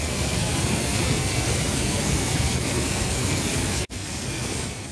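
Rain-swollen waterfall in flood, a steady rush of falling water. The sound breaks off sharply about four seconds in, then carries on a little quieter.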